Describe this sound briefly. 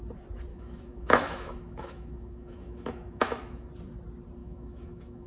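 Hands handling an iPad Pro in a hard case: scattered sharp taps and clicks from fingers, the case and the Apple Pencil.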